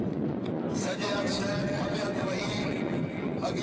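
Hubbub of a large outdoor crowd over a steady rushing noise. A man's voice calls out from about a second in until shortly before the end.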